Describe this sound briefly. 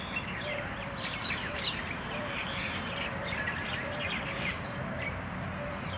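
Many birds chirping and singing.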